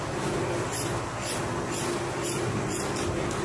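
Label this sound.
scissors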